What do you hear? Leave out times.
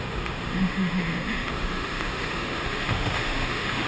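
Rushing white water of a small Class 2 creek rapid, growing steadily louder as the kayak runs down into it.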